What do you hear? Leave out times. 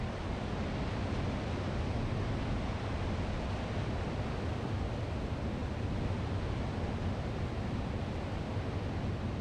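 Mountain stream rushing steadily over rocks through white-water rapids, an even, unbroken roar of water.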